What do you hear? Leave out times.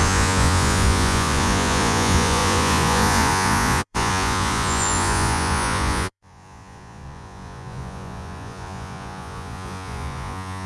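Road traffic passing on a multi-lane road: steady tyre and engine noise that swells as vehicles go by, broken by a few abrupt cuts.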